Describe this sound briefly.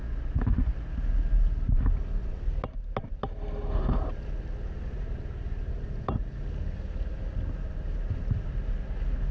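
Lake water rushing and sloshing along a moving sailboat's hull right at the microphone.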